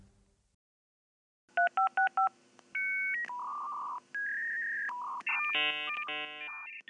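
Dial-up modem connecting: four quick touch-tone dialing beeps, then a run of steady tones that jump from pitch to pitch, ending in fast-switching stacked handshake tones over a faint line hiss.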